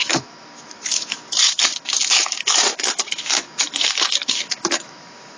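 Trading cards being flipped and slid against one another in the hands: an irregular run of quick flicks and scrapes that stops about five seconds in.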